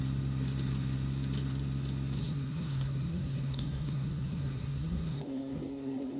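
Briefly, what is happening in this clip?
Distant Kubota BX2360 compact tractor's diesel engine running at a steady pitch, heard as a low hum.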